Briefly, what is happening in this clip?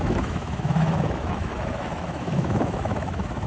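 UH-60 Black Hawk helicopters running close by: loud, continuous rotor and turbine noise.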